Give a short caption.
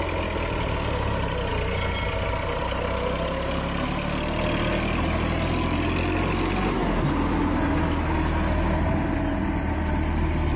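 Massey Ferguson 7250 Power Plus tractor's diesel engine pulling a fully loaded sand trolley.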